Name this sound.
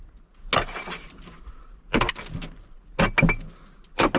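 pickaxe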